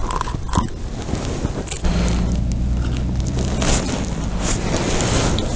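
Soft rustling and crunching handling noise, with a sharp click about a second in and short scraping rustles in the second half.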